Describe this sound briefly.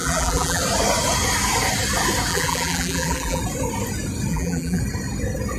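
Steady road and engine noise of a moving car, heard from inside.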